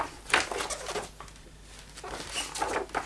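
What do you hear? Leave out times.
Pages of a large photo book being turned and handled.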